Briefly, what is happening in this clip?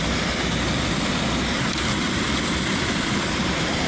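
Steady rush of flowing river water, with a few faint clicks scattered through it.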